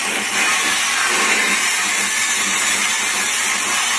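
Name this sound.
table saw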